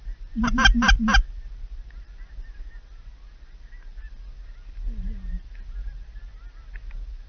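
Four quick, loud goose honks about half a second in, followed by faint, distant goose honking for the rest, with a low wind rumble on the microphone.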